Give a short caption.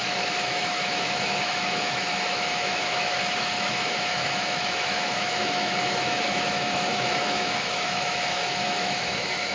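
Vacuum cleaner running steadily with a constant whine, its hose nozzle being drawn over fabric curtains.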